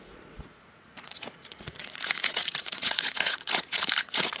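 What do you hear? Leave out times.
Foil wrapper of a 2018 Donruss football card pack being torn open and crinkled by hand.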